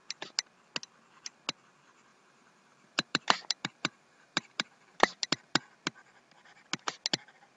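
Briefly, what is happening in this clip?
Stylus tapping and scratching on a tablet's writing surface during handwriting: a quick, irregular run of sharp ticks, with a few short scratchy pen strokes between them.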